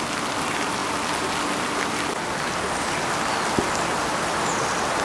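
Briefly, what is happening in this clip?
Heavy rain falling steadily on the fly sheet of a 3F UL Lanshan 2 Pro tent.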